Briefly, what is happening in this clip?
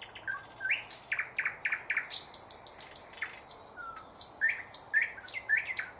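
Eastern nightingale singing.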